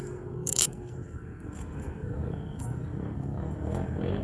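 Low wind rumble on the microphone, with a sharp click about a second in as a small metal pick is handled against a screw.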